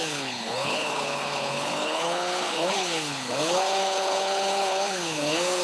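Chainsaw cutting into a wood carving, its engine pitch rising and falling again and again, every second or so, as it revs and slows in the cut.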